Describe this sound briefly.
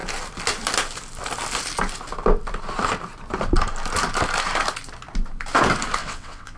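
Foil-wrapped trading card packs being handled and torn open: irregular crinkling and crackling of the foil, with a few sharp rips.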